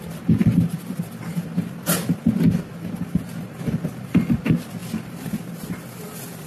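A cloth rubbing and wiping over the steel receiver and barrel of a stripped Mauser M48 rifle action, in dull scuffing bursts with light knocks of the metal against the work surface. There is a sharp click about one and a half seconds in and another near the end.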